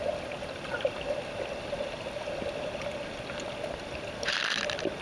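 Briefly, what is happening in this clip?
Water sloshing and bubbling around a camera held underwater while snorkeling, over a steady faint hiss and hum.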